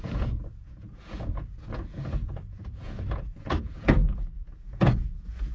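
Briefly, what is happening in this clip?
Hands working on the inside of a 1973 GMC truck's driver door: a screwdriver turning out the door-panel screws, with many irregular knocks, clicks and scrapes of tool, trim and door fittings.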